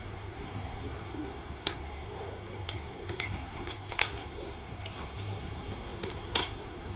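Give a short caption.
Peanuts and curry leaves frying in hot oil in a wire strainer: a light sizzle with scattered sharp crackles and pops.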